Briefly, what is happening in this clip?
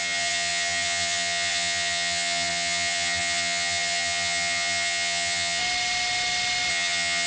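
T-Motor F40 Pro II 2600 KV brushless drone motor spinning with no propeller on a test stand.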